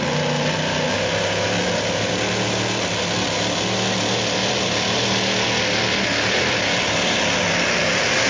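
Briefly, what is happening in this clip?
Supercharged engine of a modified pulling tractor at full throttle, hauling the weight-transfer sled down the track.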